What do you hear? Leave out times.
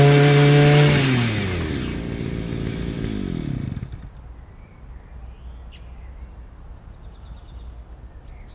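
Small petrol garden tiller engine running at high revs.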